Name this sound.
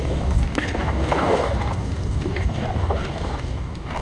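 kayak paddle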